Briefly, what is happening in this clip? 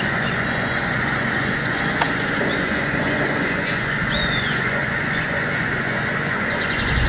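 Rural outdoor ambience: a steady, high-pitched chorus with short bird chirps and whistles scattered through it.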